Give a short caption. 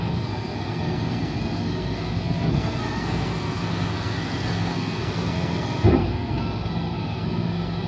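Rear-loading bin lorry's diesel engine running with its hydraulic bin lift whining, rising and falling in pitch as it lifts and tips two wheelie bins.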